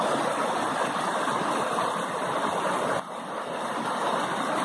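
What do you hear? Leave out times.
White water of a mountain creek cascading over rocks in a series of small falls: a steady, even rush.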